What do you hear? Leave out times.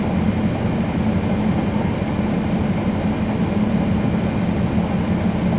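Cummins ISL9 diesel engine of a 2012 NABI 40-SFW transit bus running steadily, heard from inside the bus as a constant low drone under road noise.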